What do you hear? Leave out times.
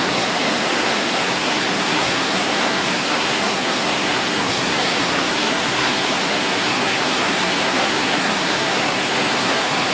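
Whitewater rapids of the Uruguay River rushing through a narrow rock strait: a loud, steady, unbroken rush of water.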